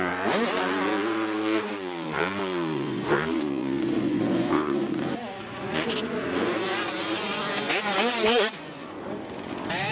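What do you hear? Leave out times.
Super Mini dirt bike engine revving hard and chopping off again and again as the rider takes jumps on a supercross track.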